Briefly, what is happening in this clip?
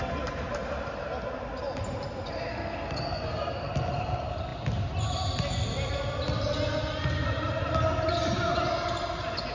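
Basketball being dribbled and bouncing on a hardwood court, a run of low thumps throughout, with players' voices carrying in a large hall.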